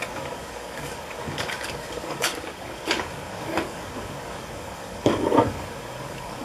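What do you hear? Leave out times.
Scattered small clicks and taps of plastic drone parts and a small hand tool being handled while a quadcopter's propeller motor and arm are worked on.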